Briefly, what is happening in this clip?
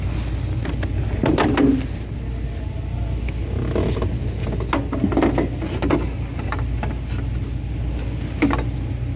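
Scattered clicks, knocks and light rattles of hand work on plastic clips and fasteners, as the radiator lower shroud cover is taken off in the engine bay.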